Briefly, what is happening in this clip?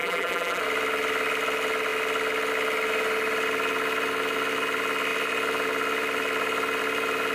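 Milling machine running as a roughing end mill cuts a flat into a large bolt.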